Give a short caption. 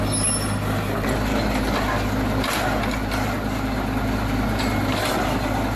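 Mini excavator and dump truck at work: steady diesel engine drone with a few sharp metallic clanks as the bucket drops rubble into the steel truck bed.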